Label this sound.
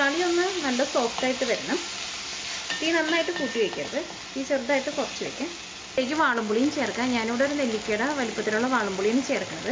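frying food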